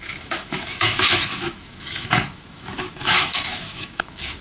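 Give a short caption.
Scissors cutting through a plastic fabric-softener bottle.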